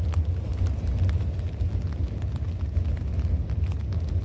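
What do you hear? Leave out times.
Wind buffeting the phone's microphone: a loud, uneven low rumble, with light scattered ticks of rain.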